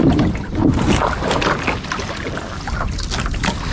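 Water lapping and slapping against a kayak hull, with scattered small knocks and clicks.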